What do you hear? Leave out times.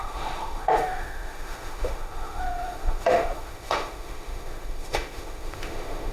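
Metal kitchen tongs clacking and knocking against a blender jar as roasted tomatoes are dropped in. About seven sharp clinks come at irregular intervals.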